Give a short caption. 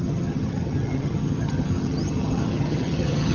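A motor vehicle engine running steadily.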